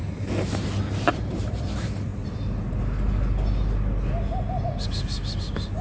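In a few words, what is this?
dove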